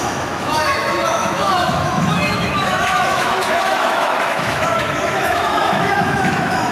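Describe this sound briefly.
A futsal ball being kicked, passed and bouncing on an indoor court, the knocks echoing in a large sports hall, with players' and spectators' voices calling out throughout.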